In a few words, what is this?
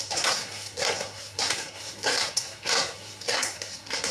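chewing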